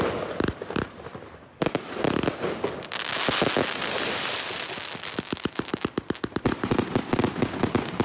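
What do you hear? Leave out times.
Surex SFC193 '5 in 1' 193-shot combination firework battery firing.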